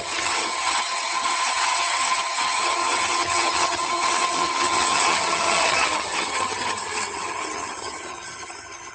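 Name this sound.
mixer grinder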